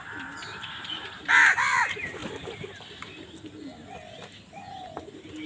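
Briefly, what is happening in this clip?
A flock of house crows cawing.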